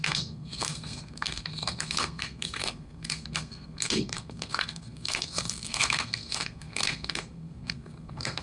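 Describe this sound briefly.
Crinkly wrapper of a Millennium Air chocolate bar being squeezed and twisted in the fingers, giving irregular clusters of sharp crackles with short pauses between them.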